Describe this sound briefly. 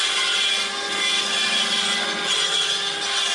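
Combination jointer-planer running, its cutterhead planing a rough wooden board: a steady machine whine with the rasp of the knives cutting wood. The sound shifts abruptly several times.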